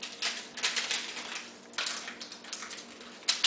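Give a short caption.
Utility knife cutting through a foam sheet.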